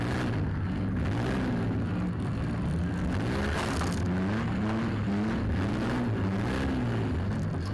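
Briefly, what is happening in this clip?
Demolition derby van's engine heard loud from inside the cab, revving up and down again and again as the van drives around the arena.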